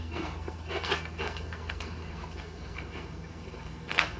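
Crunching and chewing of a thin, crispy gluten-free chocolate chip cookie: irregular crisp bites, with a sharper click about four seconds in.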